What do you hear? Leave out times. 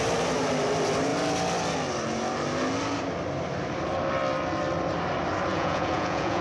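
A field of USAC Silver Crown race cars running laps on a dirt oval. Several engines rev at once, their pitch rising and falling as cars go by and lift for the corners.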